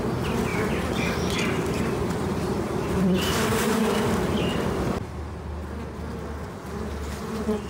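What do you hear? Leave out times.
A cluster of dwarf honey bees (Apis florea) buzzing steadily on their open comb, a low hum.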